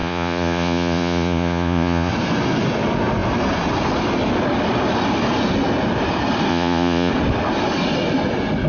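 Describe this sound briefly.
A locomotive-hauled passenger train with a long rake of coaches approaching and passing at speed.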